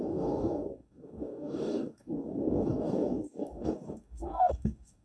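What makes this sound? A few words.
breathing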